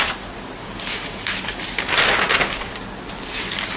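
Newspaper pages being handled and turned: several short paper rustles and crinkles.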